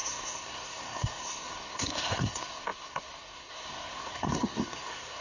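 A few sharp woody knocks and snaps as freshly dug roots and a digging stick are handled. The loudest is about two seconds in, with a small cluster just after it and another group of knocks about four and a half seconds in.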